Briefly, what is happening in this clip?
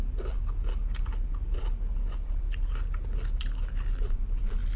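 Crunching bites and chewing of a raw red bell pepper, close to the microphone: a dense run of crisp crackles throughout, over a steady low hum.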